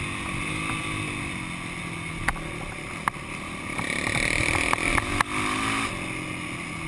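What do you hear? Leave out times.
Yamaha YZ450F's four-stroke single-cylinder engine running while riding on a rough dirt road, the revs rising and falling again and again with throttle and gear changes, with occasional sharp knocks.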